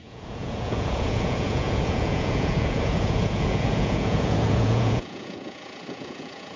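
Vehicle driving on an unsealed red dirt road: steady engine hum under loud rumbling road and tyre noise. It cuts off abruptly about five seconds in, leaving a much quieter steady hiss.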